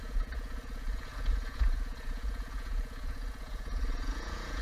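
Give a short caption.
Beta 430RRS enduro motorcycle's four-stroke single-cylinder engine running steadily.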